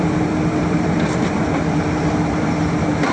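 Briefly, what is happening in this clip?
New Holland L175 skid steer loader's four-cylinder diesel engine running steadily as the loader arms are raised and lowered, with a few sharp knocks now and then.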